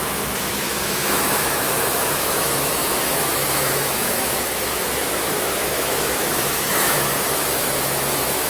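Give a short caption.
Wet vacuum running, with a steady hum and rushing hiss as its floor tool sucks soapy cleaning solution off a tiled floor.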